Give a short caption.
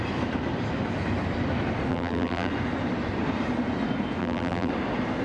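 Double-stack intermodal freight train's container well cars rolling past at a steady speed: the loud, even noise of steel wheels on the rails.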